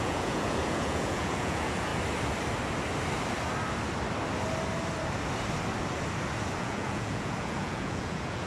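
Steady rush of water from the falls, with wind on the microphone. A single sharp click about eight and a half seconds in.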